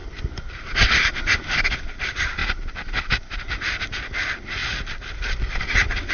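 A snowboarder panting hard while riding, a run of short breaths over the scrape of the board across packed snow and a low wind rumble.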